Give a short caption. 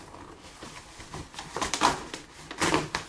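Cardboard shipping box being torn and pulled open by hand: irregular scraping, tearing and rustling of cardboard.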